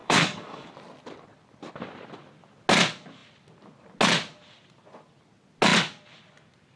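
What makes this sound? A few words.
rifle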